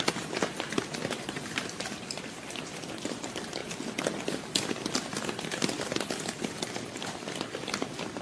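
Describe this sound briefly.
Crowd of people running.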